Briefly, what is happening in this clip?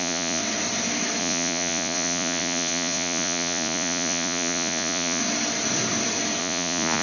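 CNC milling machine cutting a metal part under flood coolant: steady machining noise from the spindle and cutter, with the hiss of coolant spray.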